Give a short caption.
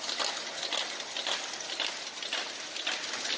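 SF1 sheet feeder, accumulator and folder running on a BH 1000 mail inserter: continuous rapid clicking and clacking of the paper-handling mechanisms.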